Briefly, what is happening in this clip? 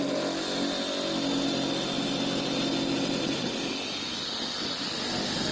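Electric jigsaw cutting a wooden board, its motor running loud and steady with the pitch wavering as the blade works through the wood.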